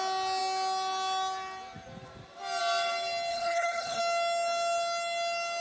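Train horn sounding two long, steady blasts. The first stops about a second in, and after a short gap a second, higher-pitched blast starts and is held for several seconds.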